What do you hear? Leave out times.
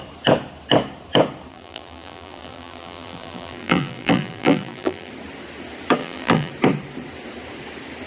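A chisel chopping into a sawn wooden plank to cut out a hole.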